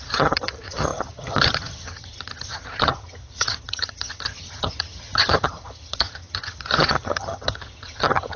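Broom sweeping a tiled floor: short scraping, crunching strokes in an irregular rhythm, about one a second.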